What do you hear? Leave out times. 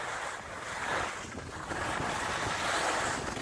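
Wind rushing over the microphone of a camera carried by a skier going downhill, rising and falling, mixed with the hiss of skis on snow.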